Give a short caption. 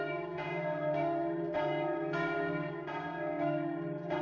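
Bronze church bells cast by Luigi Magni, from a three-bell set in E-flat major, swung full circle by ropes and ringing.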